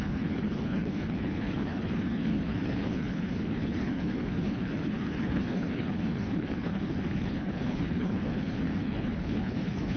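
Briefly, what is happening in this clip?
Motorcycle travelling at highway speed: steady, loud wind rush and road noise on a camera mounted low on the bike.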